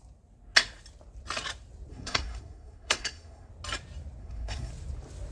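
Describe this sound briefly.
Garden hoe chopping into dry soil.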